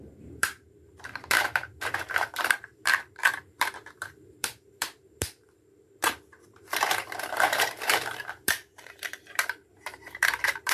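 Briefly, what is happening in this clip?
Plastic toy fruit and vegetable pieces clattering and rattling together in a plastic basket as it is shaken and rummaged through.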